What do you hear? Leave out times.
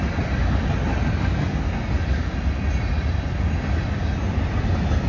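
Florida East Coast freight train of empty rock hoppers and gondolas rolling past, its steel wheels running on the rails in a steady, continuous rumble that is heaviest in the low end.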